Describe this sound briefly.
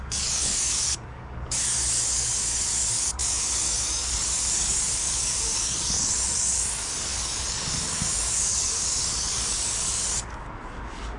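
Airless paint spray gun hissing in short bursts as the trigger is pulled and released.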